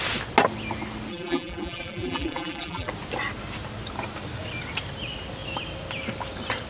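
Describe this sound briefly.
Small clicks and taps of wooden chopsticks and tableware while eating at a camp table.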